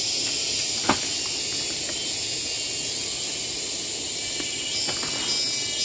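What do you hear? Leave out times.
Insects droning steadily at a high pitch.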